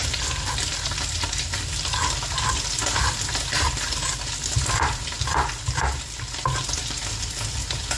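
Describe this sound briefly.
Kitchen knife chopping on a plastic cutting board in runs of quick strokes with short pauses, over the steady sizzle of small anchovies frying in oil in a pan.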